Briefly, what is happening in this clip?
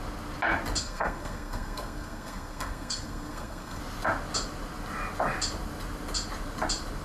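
Wooden spoon knocking and scraping against a coated frying pan while stirring diced onions: irregular light clicks.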